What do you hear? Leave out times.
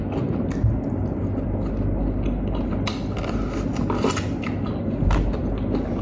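Close-up chewing and biting of crispy fried chicken, with the crackle of torn skin and scattered short crunchy clicks, over a steady low background hum.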